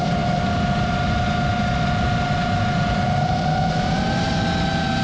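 FPV racing drone's brushless motors and propellers whining steadily in flight, over a rushing of wind and prop wash. The pitch rises slightly about four seconds in as throttle is added, then falls near the end.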